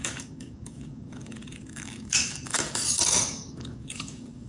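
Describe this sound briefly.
Scissors cutting through duct tape in several short bursts.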